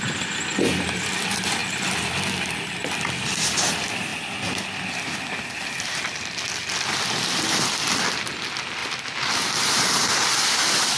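Black plastic rubbish bags rustling as they are handled and shaken out, with leaves and garden cuttings sliding out into a steel skip. There are a few sharp knocks along the way, and the rustling is loudest near the end as a bag is emptied.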